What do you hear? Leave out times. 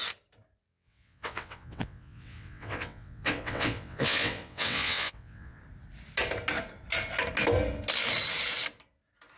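Impact wrench hammering off the mounting nuts of an electric trailer drum brake's backing plate, in several short bursts with pauses between them as it moves from nut to nut.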